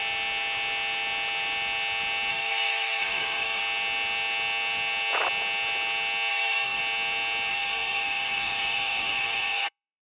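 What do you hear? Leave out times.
Electric piston air compressor running, with a hopper spray gun blowing out cork coating: a steady, buzzy, many-toned sound.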